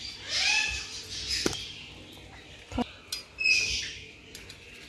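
A metal spatula and kitchen knife click against a wooden cutting board twice as a kabab patty is mashed onto a bun. A couple of high, squeaky, arching calls are also heard, the loudest about a second in.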